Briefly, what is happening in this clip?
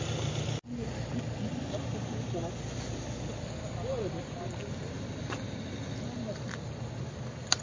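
A vehicle engine idling steadily.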